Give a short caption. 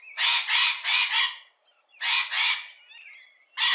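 Parakeets screeching: harsh, shrill squawks in quick clusters, with short pauses between them.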